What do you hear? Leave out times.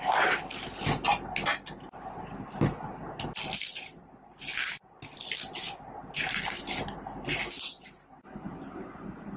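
Sticky slime packed with small foam beads being squeezed, poked and stretched by hand, giving a run of crackling clicks and wet, sticky pops.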